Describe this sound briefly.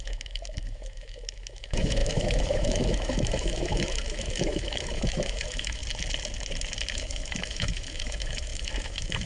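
Water rushing and swishing around an underwater camera as it is carried through the sea by a snorkeler.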